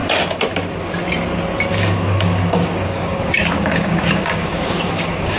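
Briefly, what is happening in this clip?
Scattered light clicks and knocks of hard plastic as toy fishing rods and hooks tap against plastic fish and the plastic tub.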